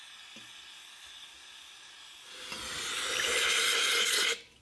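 Aerosol can of carburetor cleaner spraying through its straw nozzle onto a gummed-up carburetor needle valve and float in a steady hiss. The hiss swells much louder about halfway through and cuts off sharply near the end.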